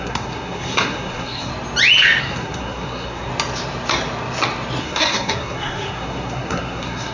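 Blue-fronted Amazon parrot giving one short squawk that rises and falls about one and a half seconds in, while it flaps and shakes its wet wings. A few short clicks and rustles are scattered through the first half.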